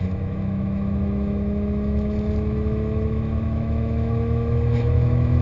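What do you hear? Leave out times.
Porsche 997.1 GT3's 3.6-litre flat-six engine through a GMG World Challenge exhaust with headers and sport cats, heard from inside the cabin while cruising.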